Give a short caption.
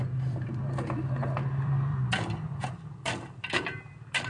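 A steady low hum.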